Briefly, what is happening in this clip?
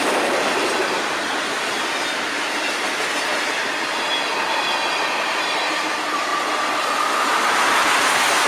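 Freight cars of a long Florida East Coast Railway train rolling past close by: a continuous rumble and rattle of steel wheels on the rails, with clickety-clack over the rail joints.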